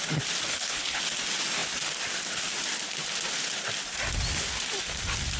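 Footsteps pushing through dense, dry low brush: a continual crackle of snapping twigs and rustling leaves, with a low rumble joining about four seconds in.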